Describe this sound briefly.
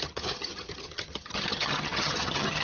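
Small clear plastic bag crinkling as it is handled, with loose LEGO pieces clicking and rattling against each other inside it; a dense, irregular run of small clicks throughout.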